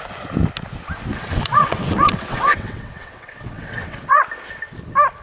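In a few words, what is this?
gunshot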